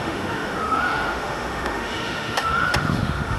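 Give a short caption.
Steady distant rumble of an Airbus A320-232's IAE V2500 jet engines on approach.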